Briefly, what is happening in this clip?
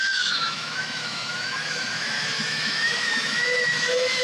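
Dagu RP5 tracked robot chassis driving, its small electric gear motors whining with a pitch that wavers up and down as the speed changes.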